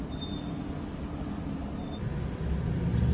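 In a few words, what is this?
traffic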